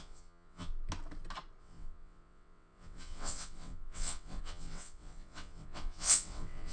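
Thick, glossy, overactivated slime being kneaded and squeezed by hand, giving off irregular sticky clicks and pops, with a short lull about two seconds in.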